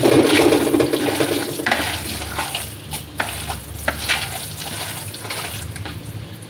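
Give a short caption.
A hand squeezing and mixing a moist grated tuber mixture in a plastic basin, giving wet squishing, rustling and scattered small clicks.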